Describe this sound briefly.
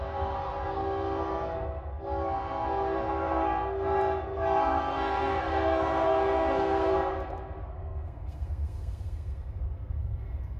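BNSF freight locomotive's air horn sounding a series of long blasts as the train approaches.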